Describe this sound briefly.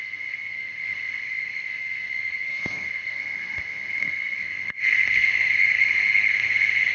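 Steady, high-pitched insect trill that does not stop.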